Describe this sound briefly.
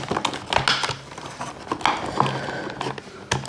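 Cardboard crackling and tearing as a finger pushes open the perforated door of a cardboard dog-treat advent calendar.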